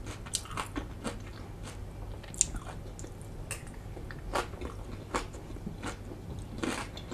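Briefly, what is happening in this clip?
Close-miked chewing of crunchy raw salad of red cabbage and iceberg lettuce: a stream of irregular crisp crunches, a couple of them louder than the rest.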